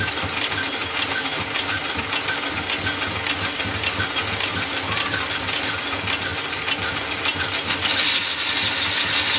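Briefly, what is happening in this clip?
A small metal lathe running, its drive giving a fast, even ticking.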